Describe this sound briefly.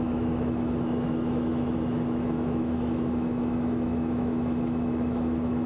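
Cabin noise of a Boeing 737-400 in flight, heard from a window seat beside its CFM56-3 turbofan engine. It is a loud, steady rush of engine and air noise with a steady low hum running through it, plus a few faint ticks.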